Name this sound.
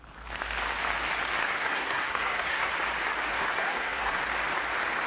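audience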